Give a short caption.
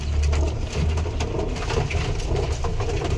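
Punjabi pigeons cooing: low, throaty warbling coos in several bouts.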